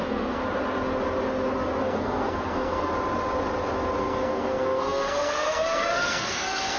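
Novitec-tuned Lamborghini Aventador's V12 engine under way, holding a steady note for about five seconds, then rising in pitch as it accelerates, with a growing hiss over it.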